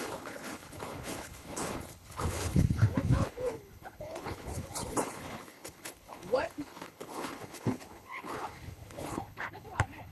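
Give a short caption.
Basketballs being dribbled on a hard outdoor court.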